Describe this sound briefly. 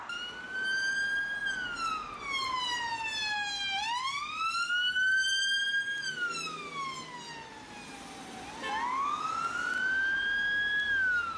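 UK police car sirens sounding over road traffic.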